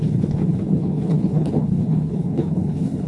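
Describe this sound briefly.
Steady low rumble of a moving passenger train, heard from inside the carriage, with a few short sharp clicks and knocks scattered through it.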